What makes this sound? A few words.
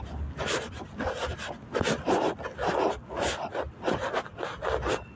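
walking noise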